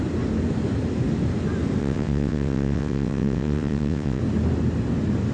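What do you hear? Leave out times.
Steady low rumble of a car ferry under way, its engines and propellers churning the wake below the stern.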